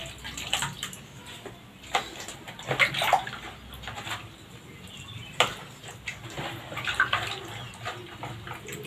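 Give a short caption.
Hands swishing and sloshing raw potato chip slices in a plastic basin of starchy rinse water, with irregular splashes and drips as handfuls are lifted out.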